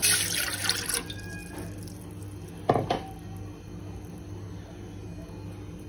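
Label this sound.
water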